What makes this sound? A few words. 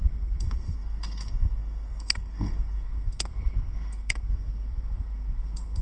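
computer mouse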